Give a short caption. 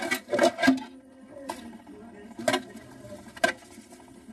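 Tap water running into a steel sink while dishes are rinsed and scrubbed, with repeated clinks and clatter of steel and plastic dishes.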